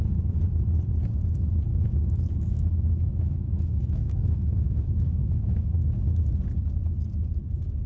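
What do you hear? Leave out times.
Loud, steady low rumble of a road vehicle in motion.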